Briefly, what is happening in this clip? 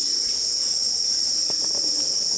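Steady, unbroken high-pitched chorus of tropical forest insects.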